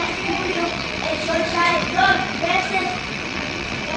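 Children's voices speaking, the words unclear.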